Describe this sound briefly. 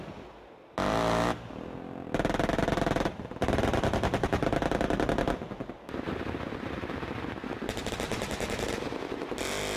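Automatic weapon fire.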